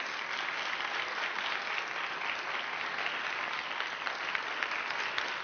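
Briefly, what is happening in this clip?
Church congregation applauding.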